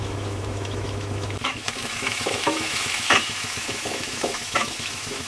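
Shallots frying in hot ghee in a stainless steel pot, sizzling, while a metal spoon scrapes and clinks against the pot as they are stirred. A low steady hum stops about one and a half seconds in, after which the sizzle and the spoon clicks take over.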